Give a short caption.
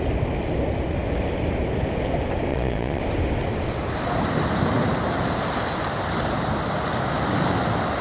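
Steady wind noise on the microphone over water washing at a shoreline.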